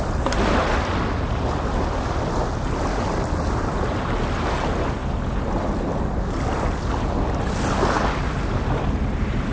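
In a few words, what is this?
wind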